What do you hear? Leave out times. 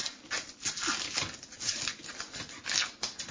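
Packing material being pulled off and crumpled by hand: a run of short, irregular crinkles.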